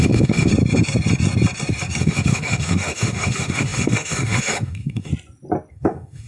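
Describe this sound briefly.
Sharpening stone rubbed in repeated back-and-forth strokes along the edge of a dodos, a steel oil-palm harvesting chisel, working off rust and paint.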